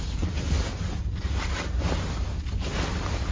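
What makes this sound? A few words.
bedding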